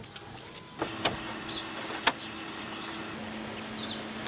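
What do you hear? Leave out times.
A car key clicking in the ignition.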